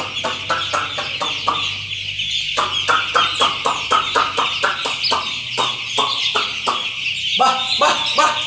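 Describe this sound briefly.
A dense flock of young broiler chicks peeping without a break, a high-pitched chorus.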